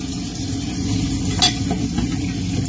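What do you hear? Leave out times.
Tap water running into a stainless steel kitchen sink while a computer motherboard is scrubbed with a sponge under it.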